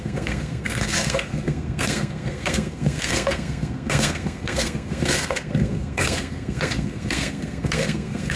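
A spoon tossing oil-coated cauliflower florets in a plastic mixing bowl: repeated scraping and clattering strokes, about two a second.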